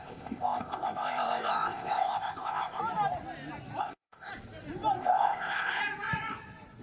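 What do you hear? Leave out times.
Spectators' voices at a football match, several people talking and calling out over one another.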